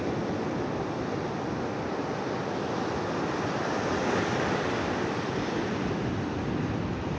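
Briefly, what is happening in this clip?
Ocean surf breaking on a sandy beach.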